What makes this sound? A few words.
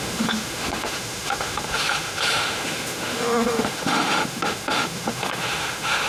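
insects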